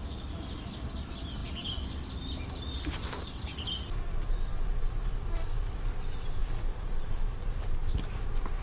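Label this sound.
insect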